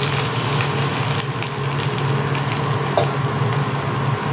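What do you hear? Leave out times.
Sticky rice with diced meat and vegetables frying in a frying pan, sizzling steadily while a wooden spatula stirs and scrapes through it with scattered small clicks and taps.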